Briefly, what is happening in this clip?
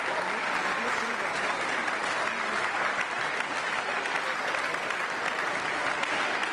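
A crowd applauding in a large hall: a long, unbroken round of clapping at a steady level.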